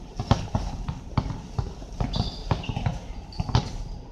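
A basketball bouncing on the hard court amid players' running footsteps: irregular thuds about two a second, with a couple of short high squeaks in the middle.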